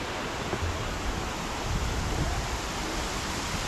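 Steady, even rush of fast-flowing water from a mountain stream and waterfall.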